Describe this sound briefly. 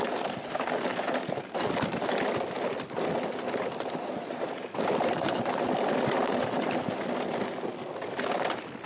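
Mountain bike riding down a rough dirt trail: tyres crunching over dirt and rock, with the chain and frame rattling and knocking over bumps.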